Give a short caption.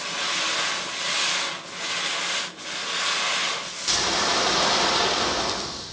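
A 13-shot fountain firework (Katsuragi Enka '13-shot flame cannon') burning with a loud, continuous hiss of spraying sparks.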